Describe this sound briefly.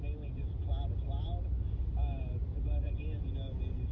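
Steady low road and engine noise inside a moving car, with indistinct voices talking throughout.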